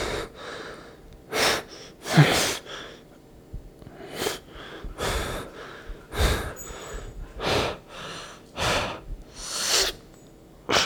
Sound effects > Human sounds and actions
Male Heavy Breaths
Breath, Breathe, Breathing, Exhale, Exhaustion, Grunt, Male